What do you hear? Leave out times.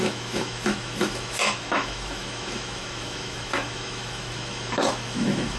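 Small ticks and clicks of a screwdriver working a screw out of a plastic gas-monitor housing.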